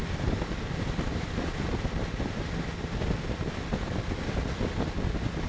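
Steady road and wind noise inside a car cruising at about 112 km/h, picked up by a dashcam's microphone: a constant low rumble with no distinct events.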